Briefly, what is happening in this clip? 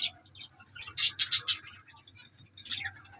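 Budgerigars and zebra finches calling in an aviary: many quick, high chirps and chatter, with a few spells of short nasal calls. A low, steady hum runs underneath.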